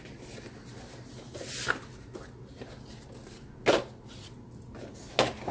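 Sheets of glossy paper handouts and magazines being shuffled and gathered into a stack, with rustling and a few sharp taps, the loudest about four seconds in and another a second and a half later.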